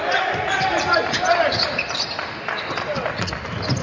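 Basketball dribbled on a hardwood court, a series of bounces over the hum of the arena.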